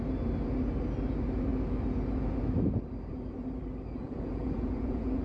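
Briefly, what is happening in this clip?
Steady low mechanical drone of a moored ferry's machinery.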